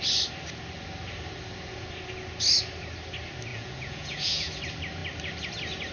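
Songbirds calling: three short, harsh, high chirps about two seconds apart, the loudest near the middle, and a rapid run of repeated notes, about five a second, through the second half, over a low steady hum.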